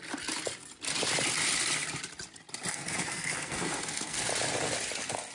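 Loud car engine noise with scattered knocks, rising about half a second in and easing off near the end.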